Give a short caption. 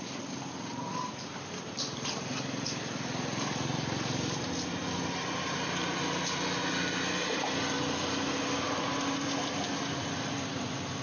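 A motor vehicle passing.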